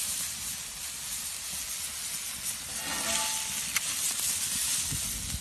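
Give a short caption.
Meat sizzling as it sears on a hot steel plancha griddle heated by a wood fire: a steady hiss, with a couple of faint short tones late on.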